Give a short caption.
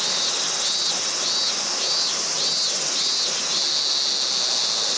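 Evening insect chorus: a steady high-pitched drone.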